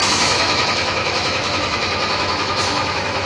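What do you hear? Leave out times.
Thermocol plate-making machine running with a loud, fast, even mechanical rattle.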